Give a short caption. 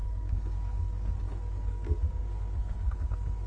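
Typing on a computer keyboard: irregular key clicks at an uneven pace. Under them runs a steady low hum, with a faint constant high whine.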